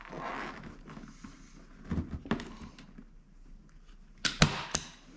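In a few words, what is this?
staple gun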